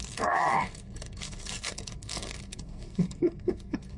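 1991 Pro Line Portraits football cards being handled and flipped through, with paper crinkling and short rustles. A brief pitched sound falling in pitch about half a second in is the loudest moment.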